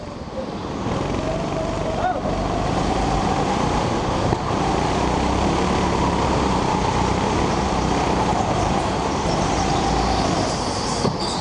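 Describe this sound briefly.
Go-kart engine heard onboard at racing speed, its pitch rising and falling with the throttle through the corners.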